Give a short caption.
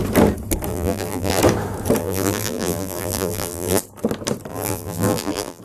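Clear plastic blister packaging crinkling and crackling as hands handle it to free an action figure.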